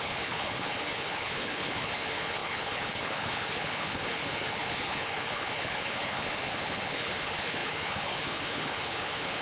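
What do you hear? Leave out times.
Log band sawmill running steadily, its blade ripping lengthwise through a trembesi (rain tree) log over the drone of the mill's engine.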